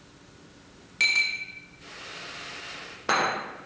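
Two sharp clinking knocks about two seconds apart, as a hard object is struck. The first rings briefly with a high tone, and a steady hiss of about a second follows each knock.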